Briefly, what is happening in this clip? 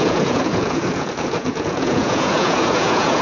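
Fireworks finale barrage: aerial shell bursts and crackle fire so fast that they merge into one loud, continuous rumble.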